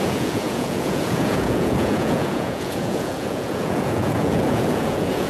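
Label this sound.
ocean waves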